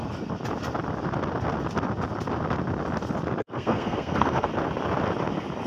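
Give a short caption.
Wind rushing over the microphone together with the running noise of a passenger train's carriages on the track, a loud steady noise.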